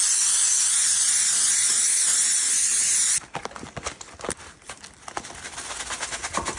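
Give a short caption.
Papery rustles as the cardboard box is opened.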